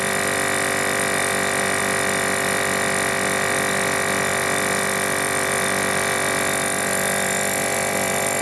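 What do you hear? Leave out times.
EPAuto 12V portable air compressor (tire inflator) running steadily, pumping air into a car tire.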